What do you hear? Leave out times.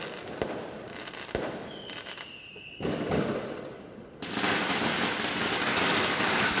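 Fireworks going off in quick, irregular succession: many sharp bangs and cracks.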